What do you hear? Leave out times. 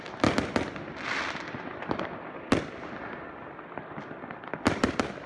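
Fireworks going off continuously.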